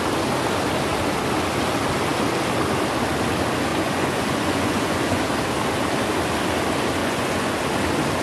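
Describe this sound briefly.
A creek in flood after heavy overnight rain, its muddy water rushing and cascading over rocks in a steady, loud wash of noise.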